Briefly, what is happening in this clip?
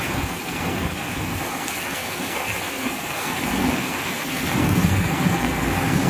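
Heavy rain pouring steadily in a storm.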